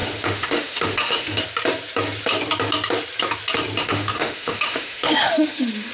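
A metal spoon stirs and scrapes rice and spices around an aluminium pressure cooker: a fast, uneven run of metallic scrapes and clinks over a sizzle of hot oil. A louder ringing metal clang comes about five and a half seconds in, after which the sizzling carries on alone.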